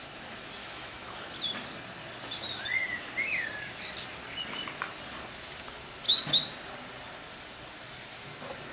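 Small birds chirping and calling over a steady outdoor background hiss, with a quick cluster of three louder chirps about five and a half seconds in.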